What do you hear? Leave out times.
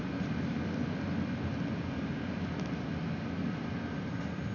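PAZ-32054 bus engine and road noise heard inside the cabin. The engine note rises as the bus accelerates.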